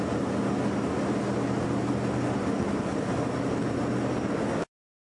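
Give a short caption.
Motor yacht under way at speed: a steady engine drone with the rush of the churning wake.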